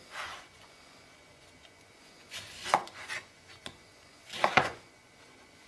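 Kitchen knife cutting through an orange and knocking on a wooden cutting board. There are a few separate cuts with quiet gaps: one at the start, a cluster about two and a half seconds in, and another near four and a half seconds in.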